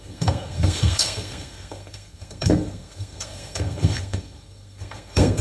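Handling noises from a washing machine's rubber door seal being pushed in and worked free of the outer drum's front rim: irregular rubbing, clicks and knocks, with a louder knock near the end.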